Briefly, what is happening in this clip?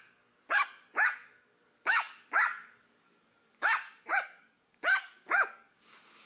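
A two-month-old white puppy barking in high, sharp yaps, mostly in quick pairs.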